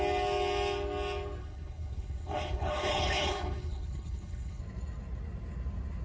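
Diesel freight locomotive's air horn: a long blast that stops about one and a half seconds in, then a shorter blast of the same chord about a second later. Beneath it, the low rumble of the locomotives rolling past close by carries on after the horn ends.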